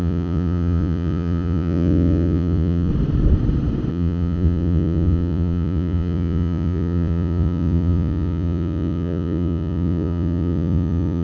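Honda CBR250R's single-cylinder engine running at low speed through slow traffic, the note rising and falling a little with the throttle, dropping away near the end.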